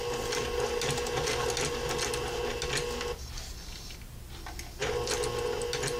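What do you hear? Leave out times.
Electric sewing machine stitching a quilt binding, its motor humming under rapid needle ticks.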